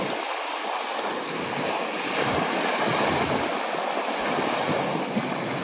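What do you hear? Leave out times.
Steady wash of sea surf on a sandy shore, with wind buffeting the microphone in low gusts that come and go.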